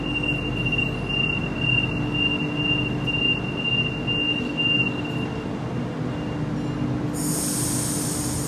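Sydney Millennium double-deck electric train sounding its steady high door-closing warning tone for about five seconds while the doors shut, over the low hum of the idling train. Near the end a loud hiss starts suddenly.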